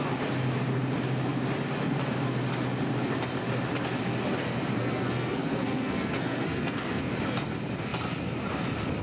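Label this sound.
train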